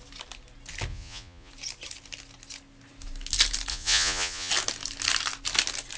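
Light handling of card packs, then a 2022 Topps Stadium Club Chrome foil pack wrapper being torn open and crinkled by hand, a dense crackle starting about halfway through.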